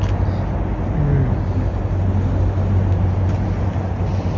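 A vehicle engine running steadily at idle: an even low hum with outdoor noise over it.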